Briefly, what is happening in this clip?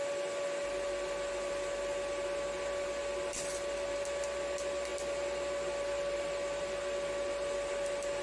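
TIG welding a steel tube bracket.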